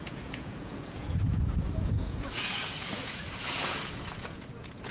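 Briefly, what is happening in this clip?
Crunching and scraping of broken glass and debris.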